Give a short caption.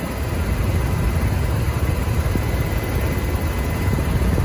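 UH-60 Black Hawk helicopter's rotor and twin turbine engines running steadily, heard from inside the open cabin.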